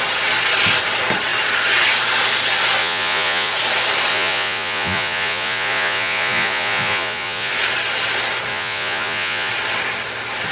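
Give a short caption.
Shredded beef in tomato sauce sizzling steadily in a frying pan as it is stirred, with a few light knocks of the spatula against the pan.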